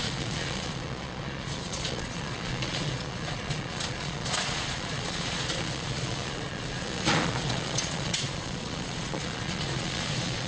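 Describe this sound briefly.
Leaves and twigs rustling and crackling as a climber works in an avocado tree, with a few sharp snaps scattered through, over a steady low hum.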